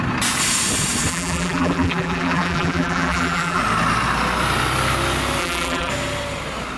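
Diesel bus at a stop: a short burst of air-brake hiss about half a second in, then the engine running with a rising whine as it pulls away, fading out near the end.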